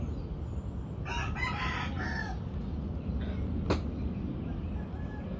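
A rooster crowing once, a drawn-out call lasting a little over a second, over a steady low rumble. About three and a half seconds in comes a single sharp click.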